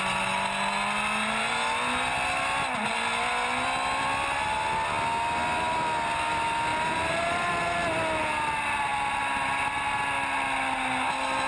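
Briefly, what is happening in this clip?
Onboard sound of a racing motorcycle's engine at race speed, its pitch climbing and falling as the rider accelerates, shifts and brakes for corners.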